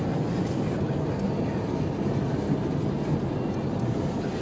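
Steady low rumble of a car's engine and tyres, heard from inside the cabin while driving through snow.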